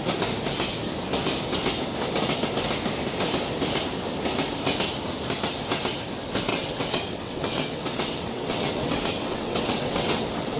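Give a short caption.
Empty open freight wagons rolling past, their wheels clicking over the rail joints in a steady clatter.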